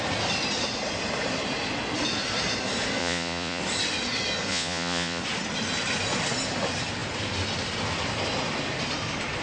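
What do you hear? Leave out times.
Double-stack intermodal freight train rolling past: the steel wheels of its well cars run steadily over the rails with continuous rumbling and clatter.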